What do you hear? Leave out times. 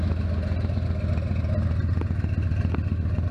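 Fresh 454 big-block V8 of a 1970 Chevrolet C10 pickup idling steadily.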